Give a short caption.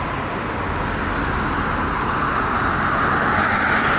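Road traffic on a wide street, with two cars passing close by.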